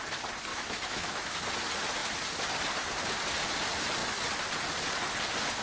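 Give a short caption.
Heavy hail pelting a swimming pool and paved deck.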